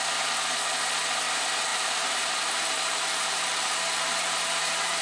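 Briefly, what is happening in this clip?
Countertop blender motor running steadily, puréeing a jar of tomatillos and serrano peppers for green salsa.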